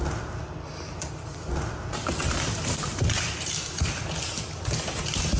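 A monkey inside a cardboard box tearing the edge of a hole in the cardboard and bumping against the box: crackling, rustling cardboard with several dull thumps, the loudest about three seconds in.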